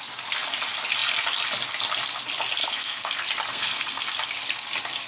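Breadcrumb-coated tilapia fillets frying in a skillet of hot oil: a dense, steady sizzle and crackle that grows louder about half a second in.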